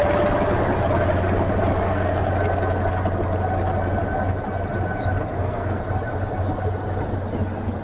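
Diesel engine of a GWR InterCity 125 (Class 43) power car running with a steady low drone as the train moves along the platform, easing off slightly about halfway through.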